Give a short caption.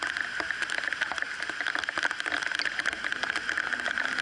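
Heavy rain on wet pavement: a steady hiss with many drops tapping close to the microphone.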